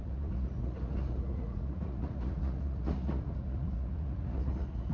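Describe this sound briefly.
Local electric train running between stations, heard from inside the passenger car: a steady low rumble of wheels on rail, with scattered clicks of the wheels over rail joints.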